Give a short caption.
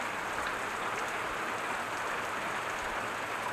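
Heavy rain pouring down in a steady, dense hiss.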